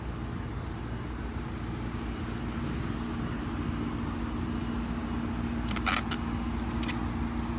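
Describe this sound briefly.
Steady low rumble of vehicle engines and traffic.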